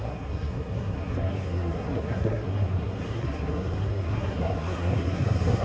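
Background chatter of a crowd of visitors over a steady low hum, with no voice standing out.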